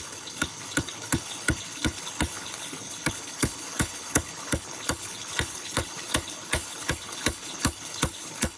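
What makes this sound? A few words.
tool strikes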